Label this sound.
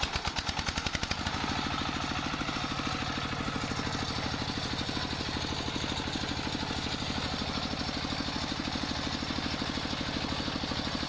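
sawmill engine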